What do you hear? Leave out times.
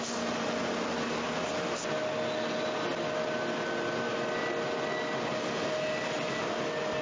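Large hydraulic forging press running as its die squeezes a red-hot steel ring: a steady industrial hum and rush with two held tones, and no hammer blows.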